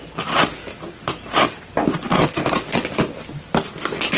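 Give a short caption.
Scissors cutting into a cardboard box, with irregular snips, scrapes and paper crinkling.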